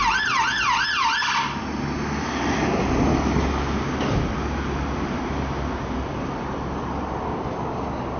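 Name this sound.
ambulance siren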